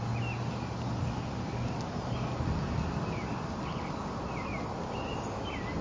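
Songbirds chirping, short slurred notes repeated every half second or so, over a low steady rumble that is stronger in the first half.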